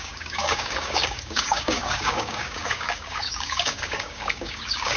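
Water sloshing and splashing irregularly in a sink basin as hands swish a load of leafy greens through it to wash them.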